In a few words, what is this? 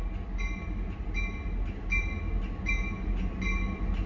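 freight train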